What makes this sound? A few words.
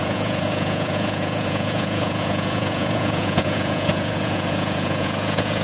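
lawnmower engine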